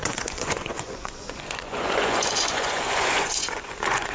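Plastic bag of frozen corn crinkling as it is handled and tipped into a steel pot, with scattered small clicks of kernels. About halfway through, a rustling rush lasts for a second and a half.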